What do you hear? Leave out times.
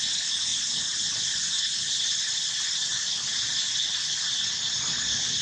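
Steady, high-pitched chorus of insects, an even unbroken drone.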